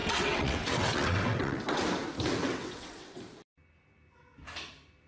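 A loud crash and clatter with several heavy thumps, lasting about three and a half seconds and cutting off suddenly. A short knock follows about a second later.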